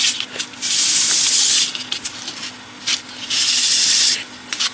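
Circuit board rubbed back and forth on abrasive paper, sanding off its solder resist: rasping scrapes, two long strokes of about a second each, one about a second in and one near four seconds, with short scrapes between.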